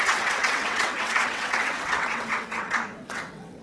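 Audience applauding, the clapping fading out about three seconds in.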